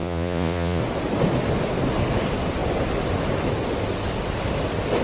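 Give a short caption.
Choppy sea water splashing and wind buffeting the microphone, under a low steady drone from outboard-powered boats running through the inlet.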